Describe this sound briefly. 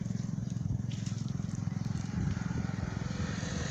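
A motor vehicle engine running steadily with a low hum that slowly grows louder.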